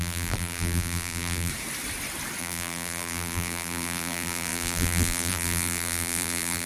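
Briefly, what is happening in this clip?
A small moorland stream trickling and gurgling steadily over flat stones.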